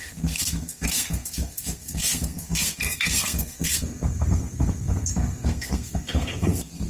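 Small clicks and scrapes of garlic cloves being peeled with a knife over a steel bowl, over a low, uneven handling rumble.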